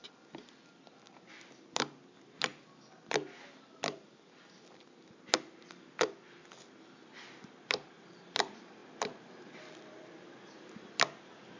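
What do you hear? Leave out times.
Toothpaste slime squeezed and kneaded by hand, giving sharp popping clicks as trapped air bursts.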